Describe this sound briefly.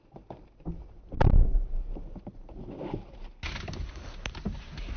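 Handling noises in the cabin, clicks and key jangles.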